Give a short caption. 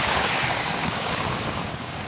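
Small sea waves washing onto a sandy beach.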